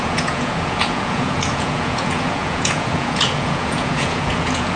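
Close-up eating sounds: chewing of spicy rice cakes with scattered small clicks from mouth and chopsticks, after a brief hum right at the start.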